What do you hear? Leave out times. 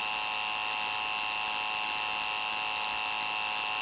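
Emergency Alert System warning audio.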